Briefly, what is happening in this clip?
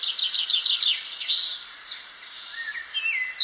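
Several songbirds singing, with fast chirping trills and short calls over faint outdoor background noise.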